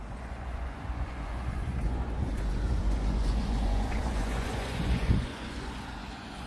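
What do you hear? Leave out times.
Wind buffeting the microphone.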